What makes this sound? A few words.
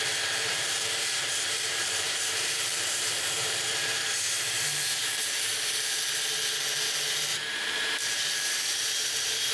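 hammer and anvil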